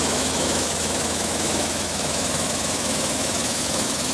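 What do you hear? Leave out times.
Home-made soil screener at work: stones and topsoil pour onto a sloping steel mesh screen and rattle down it as it separates 10 to 40 mm stones from the soil. An engine runs steadily underneath.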